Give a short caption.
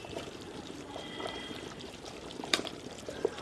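A metal spoon stirring thick kadhi in a clay pot, with the liquid sloshing.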